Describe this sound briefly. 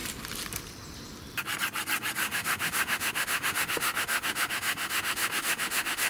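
Hand saw cutting through dead wood in quick, even back-and-forth strokes, in separate bouts.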